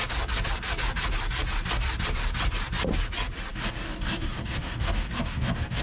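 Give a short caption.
Shop rag rubbing back and forth on a car's bare steel floor pan, wiping on a rust remover that takes the surface rust right off.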